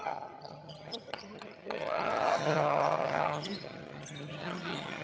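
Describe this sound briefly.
Basketball game sounds on a hardwood court: the ball bouncing, sharp short squeaks of sneakers on the floor, and players' and spectators' voices echoing in a large, mostly empty arena.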